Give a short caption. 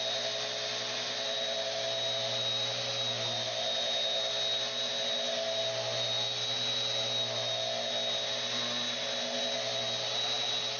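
Bosch GET 75-150 eccentric sander running steadily as it sands a pine board, its dust-extraction hose drawing air, giving a constant motor hum with a high whine.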